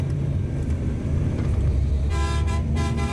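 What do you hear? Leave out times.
Motor vehicle's engine and road noise rumbling steadily while driving.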